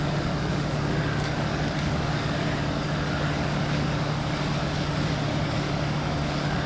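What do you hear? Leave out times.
An engine running steadily, a deep even hum that holds one pitch without revving.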